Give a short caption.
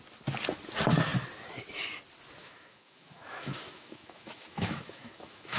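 Rummaging through debris on a dugout floor: irregular rustles, scrapes and knocks of objects being handled and moved.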